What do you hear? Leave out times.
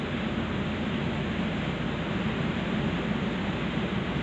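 Steady, loud drone of a passenger ferry under way: its engine hum mixed with the rush of water past the hull.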